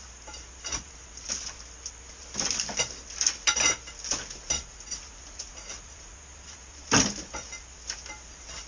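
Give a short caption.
Irregular knocks and clatter of stones and crumbling plaster being pulled from an old rubble-stone wall and falling.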